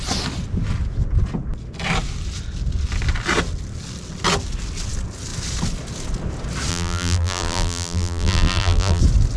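Rustling and scraping as a puffy nylon garment and bedding are handled, with zip-like strokes scattered irregularly through it, over a low rumble.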